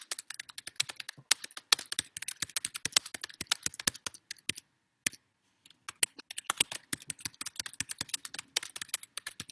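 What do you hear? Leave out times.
Typing on a computer keyboard.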